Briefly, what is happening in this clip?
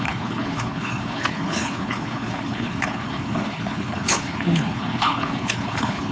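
Close-miked eating: chewing with scattered sharp clicks and clinks of chopsticks and plates. Under it runs a steady low machine hum with several steady pitches.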